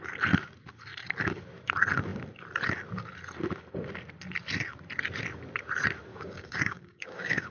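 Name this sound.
freezer frost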